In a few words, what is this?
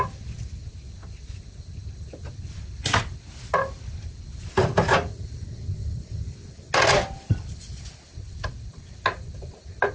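spatula and pan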